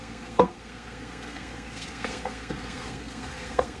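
A red silicone spatula knocking once against a stainless steel pot about half a second in, then a few light clicks as shrimp and cut vegetables are stirred, over a steady low sizzle from the shrimp frying in oil.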